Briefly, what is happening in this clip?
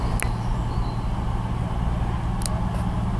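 CrossCountry Voyager diesel multiple unit approaching.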